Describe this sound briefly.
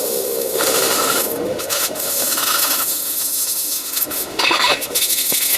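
Steady scraping and rubbing.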